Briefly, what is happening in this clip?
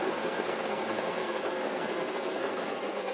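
Horizontal metal-cutting bandsaw running and cutting through square steel tubing: a steady motor hum under the sound of the blade cutting. It comes in three long stretches separated by two brief breaks.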